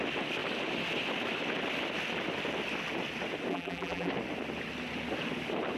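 Sailboat under sail with its bow wave rushing and splashing along the hull, and strong wind buffeting the microphone: a steady, loud wash of noise.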